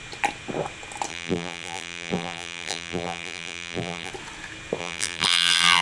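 A person gulping a drink from a mug: a run of soft swallows, about two a second, for some five seconds. Then one loud, breathy exhale as the mug comes down.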